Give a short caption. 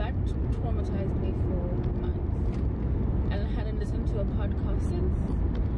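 Steady low rumble of road and engine noise heard inside a moving car's cabin, under a woman's talking.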